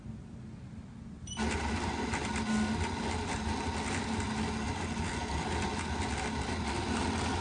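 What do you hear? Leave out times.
CAME-TV 7500 gimbal's brushless motors buzzing as they drive the camera around.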